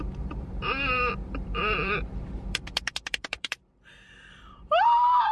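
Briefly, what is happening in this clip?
Rap beat playing.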